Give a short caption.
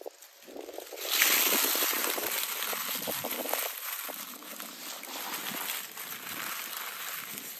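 Dry kudzu leaves being crumpled and crushed in the hands into a tinder bundle.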